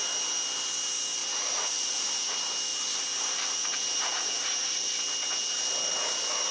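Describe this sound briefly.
Ryobi 1700 PSI electric pressure washer running steadily, its electric motor and pump giving a constant high whine. Over it is the noisy rush of the water jet spraying mildew off a wooden bench.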